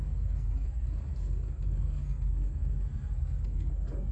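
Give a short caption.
Steady low rumble inside an aerial tram cabin as it rides along its cables.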